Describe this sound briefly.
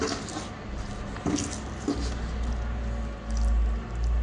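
Wet, squishy sounds of raw monkfish fillets being handled and laid down on a plastic cutting board.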